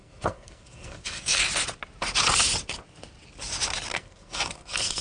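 Pages of a picture book being opened and turned: a light tap about half a second in, then about four soft swishes of paper roughly a second apart.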